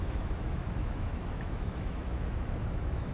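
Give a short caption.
Steady low rumble of outdoor city ambience, with a faint hiss above it and no distinct events.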